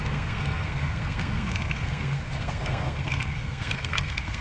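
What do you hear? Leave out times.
Steady low rumble of the 1948 Vincent motorcycle rolling slowly across the dry lakebed, with wind buffeting the handlebar camera's microphone.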